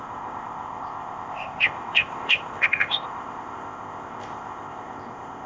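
A bird chirping: a quick run of short, sharp calls in the middle, over a faint steady hiss.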